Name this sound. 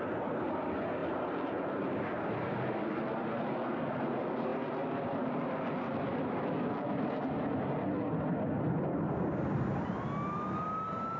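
jet aircraft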